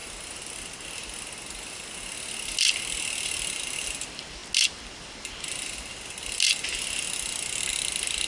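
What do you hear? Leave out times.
Mountain bike coming down a dirt trail, its rear hub's freewheel ratcheting as it coasts, slowly growing louder as it approaches. About five short, sharp bursts of louder buzzing stand out along the way.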